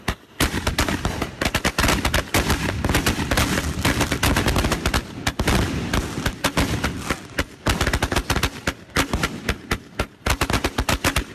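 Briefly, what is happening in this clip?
Fireworks going off at close range.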